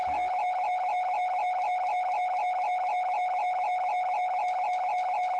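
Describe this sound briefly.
A loud, sustained high tone that pulses rapidly and does not change pitch.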